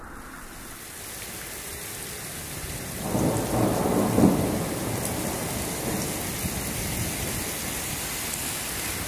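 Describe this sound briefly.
Rain hissing steadily.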